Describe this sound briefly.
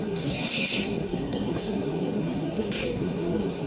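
Forks and spoons clinking against plates and dishes while eating.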